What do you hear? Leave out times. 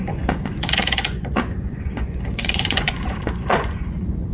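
A torque wrench ratcheting in short strokes as it tightens the oil cooler bolts on a 6.0 Powerstroke oil filter housing to sixteen foot-pounds.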